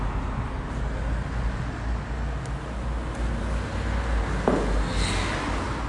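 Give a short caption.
A car passing on the street outside.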